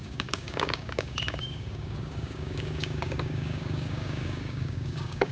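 A steady low rumble with scattered sharp clicks and rustles, and a brief high chirp about one and a half seconds in.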